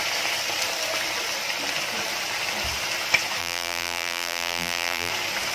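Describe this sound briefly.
Corn-flour and rice-flour battered chicken pieces deep-frying in hot oil: a steady sizzle.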